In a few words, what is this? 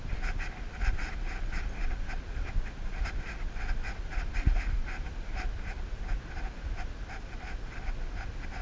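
dog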